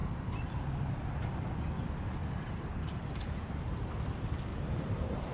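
Steady low rumble of road traffic and running vehicle engines.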